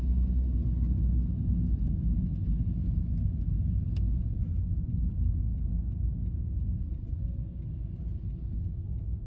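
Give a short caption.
Car driving, heard from inside the cabin.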